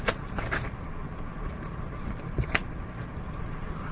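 Tarot cards being shuffled by hand: a quick run of light card clicks in the first second, then one more click about two and three-quarter seconds in, over a low steady hum.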